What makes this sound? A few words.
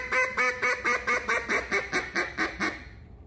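duck call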